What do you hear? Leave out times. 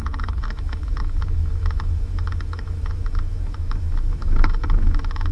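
Low rumble of a car driving on a dirt road.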